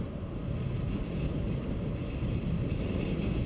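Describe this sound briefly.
Wind buffeting a bike-mounted camera's microphone while cycling along a highway, a steady low rumble.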